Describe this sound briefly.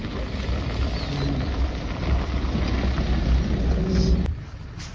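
Safari vehicle driving on a forest dirt track: a steady low engine and road rumble with wind on the microphone.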